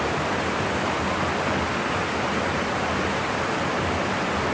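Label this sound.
river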